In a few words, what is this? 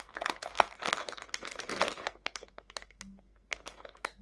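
plastic bag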